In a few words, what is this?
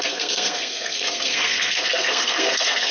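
toothbrush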